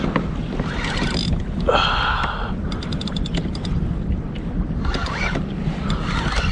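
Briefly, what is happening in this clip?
Water lapping and sloshing against a plastic sit-on-top kayak's hull on the open ocean, with a steady rumble of wind on the microphone.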